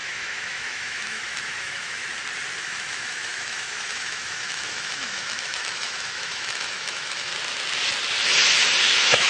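Ground fireworks burning with a steady hiss: red flares and a lettered lance-work set piece, then fountains (gerbs) spraying sparks, which make the hiss swell much louder and brighter near the end. A short sharp pop at the very start and another near the end.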